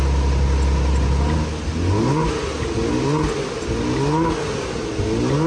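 2018 Kia Stinger GT's twin-turbo V6 through its stock exhaust, idling and then revved four times in quick blips, each rising and falling back to idle.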